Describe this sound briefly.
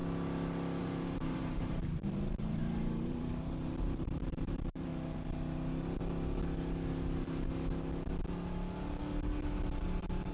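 Mud-bog truck engine running hard at high revs under load, its pitch wavering and dipping repeatedly as the throttle is worked.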